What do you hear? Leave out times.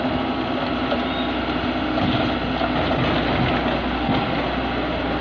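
Komatsu tracked excavator's diesel engine running steadily under working load, with a steady high whine alongside, while it digs and loads soil into a dump truck.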